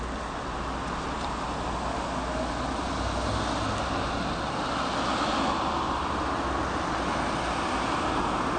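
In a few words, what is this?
fire engine siren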